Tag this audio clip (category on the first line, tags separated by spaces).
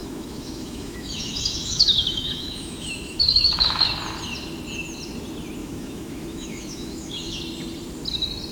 Soundscapes > Nature
alice-holt-forest weather-data soundscape modified-soundscape phenological-recording raspberry-pi sound-installation natural-soundscape nature data-to-sound field-recording Dendrophone artistic-intervention